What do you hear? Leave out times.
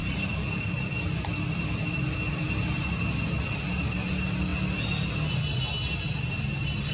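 Insects droning steadily at one high pitch, over a constant low rumble.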